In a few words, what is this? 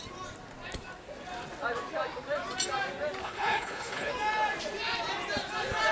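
voices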